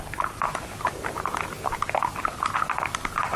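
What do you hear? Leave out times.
Shaving cream foam squished and worked close to the microphone.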